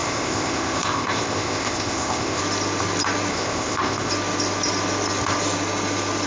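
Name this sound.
appliance hum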